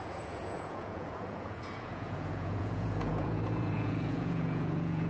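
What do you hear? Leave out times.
Street traffic noise with a motor vehicle engine running close by.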